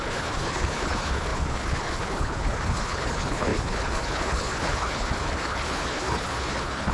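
River current running and rippling over gravel shallows: a steady rushing of water.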